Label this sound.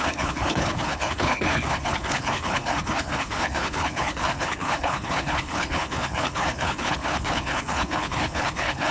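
tumbler spinner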